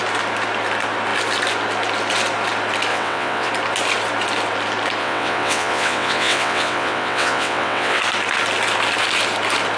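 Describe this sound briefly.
Hands handling a plastic DNA swab tube and paper packaging: small clicks and crackles.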